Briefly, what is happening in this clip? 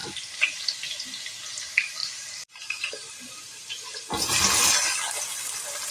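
Hot oil sizzling in a steel karahi as whole spices and chopped greens fry, with a wooden spoon stirring.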